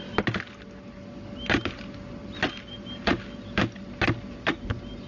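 A series of sharp knocks and thuds, about seven over five seconds, from a black plastic nursery pot being handled and emptied as a root-bound fruit tree is transplanted.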